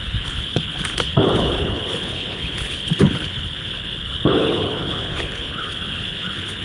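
Steady high buzzing of an insect chorus, with scattered clicks, a sharp knock about two and a half seconds in, and two short noisy swishes that fade out, about one and four seconds in.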